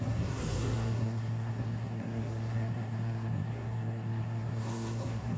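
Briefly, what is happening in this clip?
Wirtgen W1000 cold milling machine's diesel engine running steadily with a deep drone as the machine mills off the old asphalt road surface, mixed with street traffic.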